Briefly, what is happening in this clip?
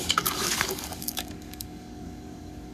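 Handling noise from a diamond-painting canvas and its clear plastic protective film.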